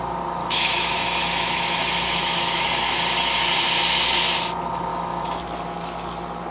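Airbrush hissing as it sprays paint onto a fishing lure. A brief burst stops almost at once, then after a pause of about a second comes a steady spray of about four seconds that stops about four and a half seconds in, all over a faint steady hum.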